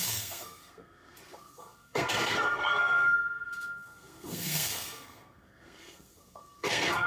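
A barbell loaded with cast iron plates set down hard twice, about five seconds apart, each time with a loud metallic clang and the plates ringing on. A forceful breath comes before each clang, as the lifter grinds through reps of a heavy pull.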